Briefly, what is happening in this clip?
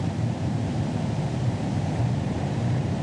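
Steady rushing outdoor noise with a low rumble, like wind or distant surf.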